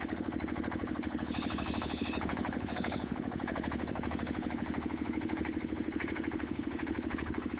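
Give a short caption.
Field Marshal 10 HP single-cylinder diesel engine of a 7.5 kVA generator set, started on its electric self-starter.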